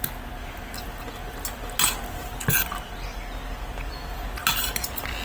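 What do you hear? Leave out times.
A person eating with a spoon and fork: soft chewing with several short sharp clicks of the metal cutlery against a plate.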